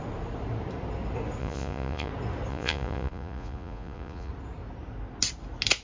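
Aluminium beer cans being opened near the end: several sharp cracks from the pull tabs in quick succession. Under them runs a steady low background rumble.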